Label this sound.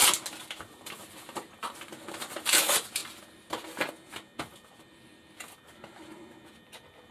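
wrapping paper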